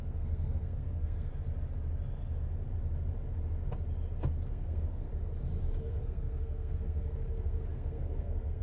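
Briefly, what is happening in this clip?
Steady low engine rumble heard from inside a lorry cab as it idles and creeps forward in a traffic queue.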